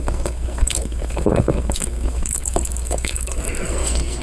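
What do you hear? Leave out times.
Close-miked chewing of a mouthful of spaghetti bolognese, with many small irregular mouth clicks and smacks over a steady low hum.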